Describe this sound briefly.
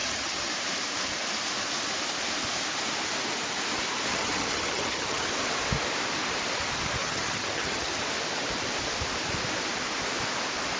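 Small waterfall and stream: water rushing steadily over rocks.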